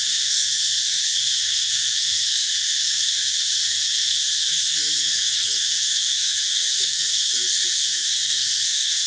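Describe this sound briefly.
Dense, steady chorus of insects, a continuous high-pitched shrill that never lets up.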